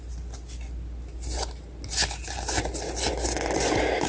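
A small stack of Pokémon trading cards being flipped through by hand: a few soft flicks, then a longer faint sliding rustle of card against card in the second half.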